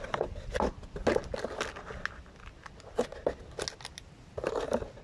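Cardboard product box being handled and moved by hand: a string of light knocks, taps and scrapes, with a short crinkling rustle near the end.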